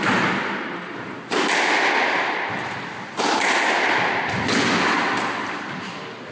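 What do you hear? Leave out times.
Squash rally: the ball is struck by rackets and hits the court walls, each sharp hit ringing in the court's echo.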